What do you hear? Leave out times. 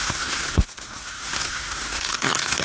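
Ground firework fountain burning. It gives a steady spraying hiss broken by three sharp pops.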